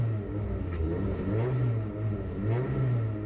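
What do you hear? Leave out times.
Peugeot 208 R2 rally car's engine heard from inside the cabin, driven hard.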